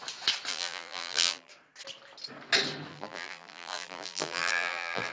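Footsteps and scattered knocks, with sharper knocks about two and a half seconds in and just before the end.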